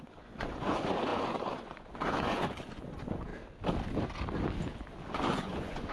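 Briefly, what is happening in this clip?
Skis scraping and carving over snow in repeated swells, mixed with wind rushing over the microphone during a downhill run.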